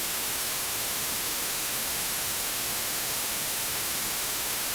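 Loud, steady white-noise static hiss, the sound of a snowy, untuned video screen, unchanging throughout.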